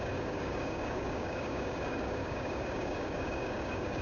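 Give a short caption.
Diesel locomotive engine running close by, a steady mechanical din with a high whine over it.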